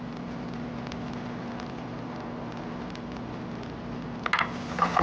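A steady low hum and hiss, with a few sharp wooden knocks and clacks near the end as the carved maple inlay pieces are handled and set down on the CNC table.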